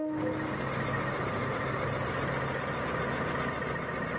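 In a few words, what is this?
truck engine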